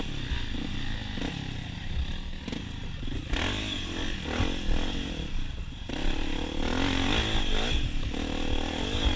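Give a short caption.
Honda CRF250F dirt bike's single-cylinder four-stroke engine being ridden hard off-road, revving up and dropping back again and again with the throttle, with some clattering from the bike over rough ground.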